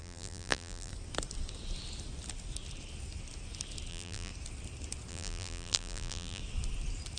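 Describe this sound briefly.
Wood and pine-cone fire burning: irregular sharp crackles and pops over a steady low rumble and a soft hiss.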